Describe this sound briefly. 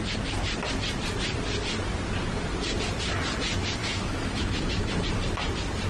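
Fingers working a liquid soap-nut and aloe shampoo mix through damp, thick curly hair: faint, quick rubbing strokes in two spells.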